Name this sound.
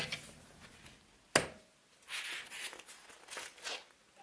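notebook pages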